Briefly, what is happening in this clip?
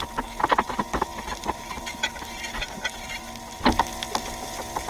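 Boat anchor and its chain bouncing and dragging along a sandy seabed, heard underwater: irregular sharp clicks and knocks.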